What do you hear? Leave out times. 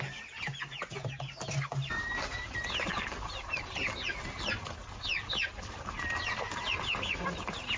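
A flock of hens clucking and giving short calls while feeding, with frequent light pecking taps.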